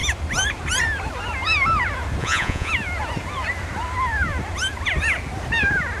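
Litter of newborn puppies whimpering and squealing: many short, high cries that rise and fall, overlapping throughout, over a steady low rumble.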